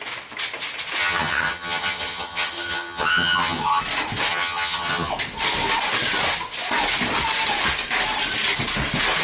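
A Rhodesian Ridgeback puppy playing: a few short, high whines about three and a half seconds in and again near the end, over many sharp clicks and scuffs of paws and claws on a tiled floor.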